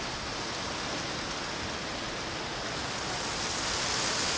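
Steady rain falling, an even hiss that swells slightly and grows brighter about three and a half seconds in.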